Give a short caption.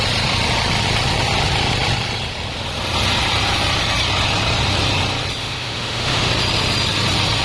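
Band sawmill running with a steady machine drone and the hiss of the blade sawing waru wood.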